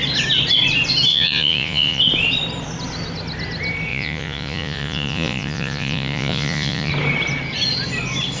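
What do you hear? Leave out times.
Dawn chorus of songbirds.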